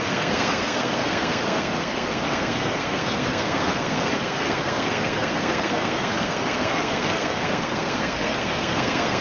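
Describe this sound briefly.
Steady rush of a waterfall and its cascading stream, a loud, even noise that does not change.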